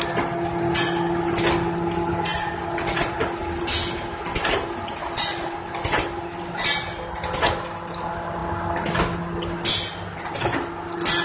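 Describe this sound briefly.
Automatic aluminium toothpaste-tube sealing machine running.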